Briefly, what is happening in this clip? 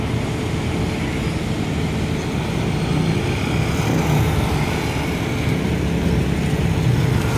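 Street traffic with small motorcycle engines running and passing.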